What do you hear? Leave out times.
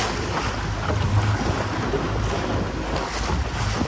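Small motorboat underway on choppy sea: a steady low engine hum under the rush and irregular splashing of water against the hull, with wind buffeting the microphone.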